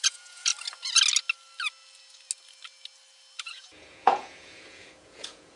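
Potato chips crunching in a dense run of sharp, crackly clicks for about two seconds, then scattered crunches, with one louder burst a little after four seconds.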